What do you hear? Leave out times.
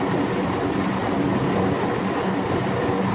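Copper wire granulator running: steady machine noise with a low hum, as the separation table sorts chopped copper granules from the plastic insulation.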